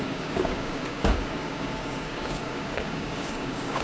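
Cardboard graphics-card packaging and its foam insert being handled, with one sharp knock about a second in and a couple of lighter taps.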